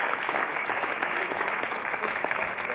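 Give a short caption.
Audience clapping after a dance number, the applause easing off gradually.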